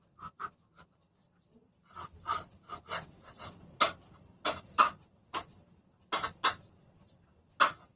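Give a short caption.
Metal spoon clinking against a plate while a baby eats: a quick run of about eight sharp clinks.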